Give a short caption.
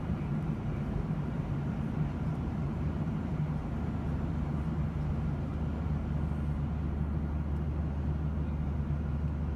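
Jet airliner cabin noise at cruise altitude: the steady drone of the turbofan engines and airflow, heaviest at the low end, with a few faint steady tones above it.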